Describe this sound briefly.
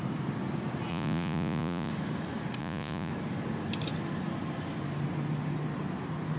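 Steady street traffic rumble.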